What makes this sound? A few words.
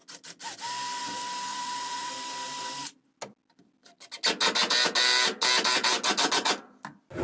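power drill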